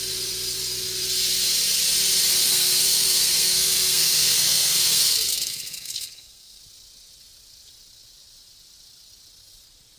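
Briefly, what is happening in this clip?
High-pressure sewer jetter running, its engine-driven pump and water jet making a loud steady hiss.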